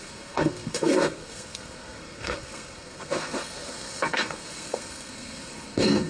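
Objects handled on a worktop: a spray can and the aluminium housing of an air-assist pump knocked and set down, giving about five short knocks and clatters.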